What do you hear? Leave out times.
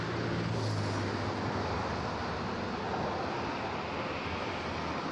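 Steady motor-vehicle rumble and road noise.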